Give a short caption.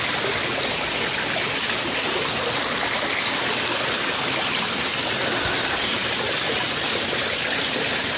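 Shallow rocky stream running steadily, with water trickling and splashing over stones.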